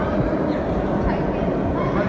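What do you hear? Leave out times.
Indistinct chatter of many visitors talking at once in a large hall, a steady murmur of voices with no single clear speaker.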